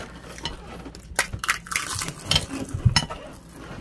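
Metal spoons clinking and scraping against china plates and glass bowls as fuchka are filled, with crisp puri shells being cracked open by hand: an irregular run of short sharp clicks and knocks.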